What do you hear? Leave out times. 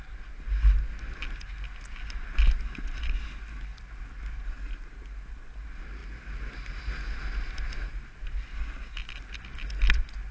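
Wind buffeting an action camera's microphone as its wearer rides fast downhill through snow, over a hiss of snow sliding underneath and scattered small clicks and knocks.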